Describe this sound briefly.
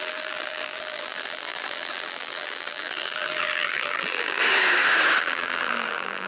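Festool plunge router running as its cutter routes a hole through veneered walnut along a template.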